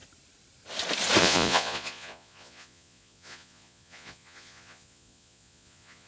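Glass of a shot-out CRT television's picture tube breaking and crackling for about a second and a half, followed by a few faint clinks of loose glass.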